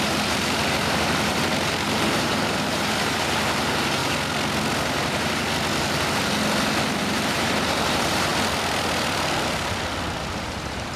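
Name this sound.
airplane engine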